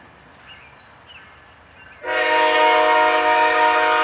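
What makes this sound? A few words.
train horn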